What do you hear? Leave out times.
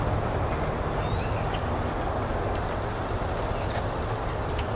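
Outdoor meadow ambience.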